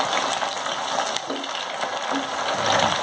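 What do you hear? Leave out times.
Chicken kebab pieces sizzling steadily as they deep-fry in hot oil in a pan, with a few light scrapes and taps of a metal slotted spatula as the pieces are turned.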